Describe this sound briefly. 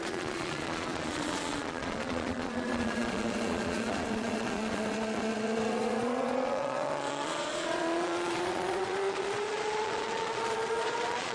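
Sport motorcycle engine at track speed over heavy wind rush.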